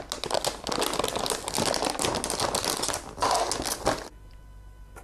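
Plastic snack bag being pulled open and handled, a dense run of crinkling and crackling that stops about four seconds in, followed by a few light clicks near the end.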